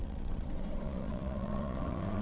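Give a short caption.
Volvo A30C articulated dump truck's diesel engine running under way.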